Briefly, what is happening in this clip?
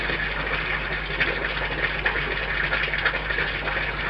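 Steady hiss over a constant low electrical hum, the self-noise of a security camera's built-in microphone, with faint small clicks now and then.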